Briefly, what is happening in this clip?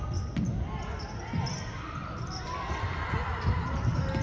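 Basketball dribbled on a hardwood gym floor in repeated thuds, with players and spectators shouting and talking in the echoing gym.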